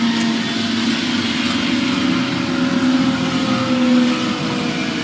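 Gas radiant heater burning just after lighting, its element still warming up: a steady hiss of burning gas with a low hum and a higher tone that slowly falls in pitch.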